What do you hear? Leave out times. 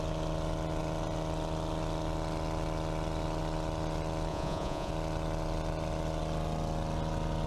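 Utva 66 light aircraft's piston engine and propeller running steadily in flight, heard from inside the cabin. Its pitch and balance shift abruptly a few times.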